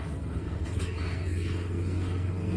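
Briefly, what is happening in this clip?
Short, sharp sucking slurps as mangrove mud-creeper snails (siput sedut) are sucked out of their cut-off shells.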